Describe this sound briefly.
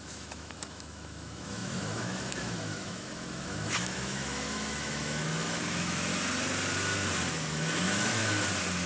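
A Great Wall V240's 2.4-litre petrol four-cylinder engine, heard from inside the cab. It idles.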